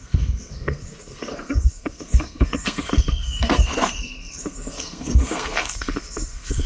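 Irregular clicks, knocks and rustling as fish and plastic bags are handled in a fish vendor's plastic crate. A faint high whistle, falling slightly, is heard twice.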